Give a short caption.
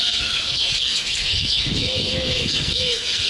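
Birds calling over open farmland.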